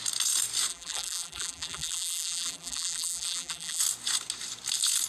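Glossy slime being pressed, folded and kneaded by hand, giving a run of irregular crunchy crackles and small pops, several a second.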